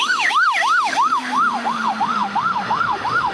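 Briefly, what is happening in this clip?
Police motorcycle sirens.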